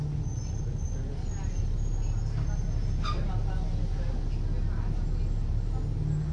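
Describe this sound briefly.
Inside an Alexander Dennis Enviro500 double-decker bus on the move: the engine's steady low drone under road noise.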